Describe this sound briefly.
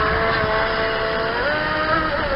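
Radio-controlled model speedboat running laps at speed, its motor giving a high, buzzing whine that rises and falls in pitch as it accelerates and turns.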